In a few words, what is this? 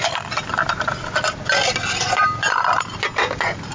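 camp cookware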